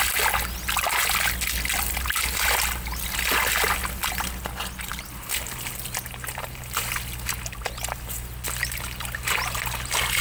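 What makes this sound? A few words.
mud sloshing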